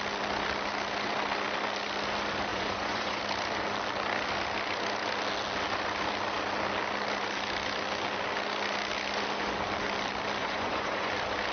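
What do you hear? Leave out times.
An MQ-8B Fire Scout unmanned helicopter's turboshaft engine and rotors running at flight power as it takes off and hovers.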